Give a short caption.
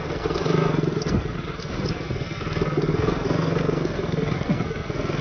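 Motorcycle engine running as the bike is ridden.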